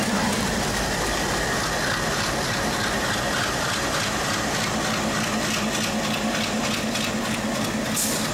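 Train engine running with a steady low hum over rail noise and faint clatter, with a short burst of hiss near the end.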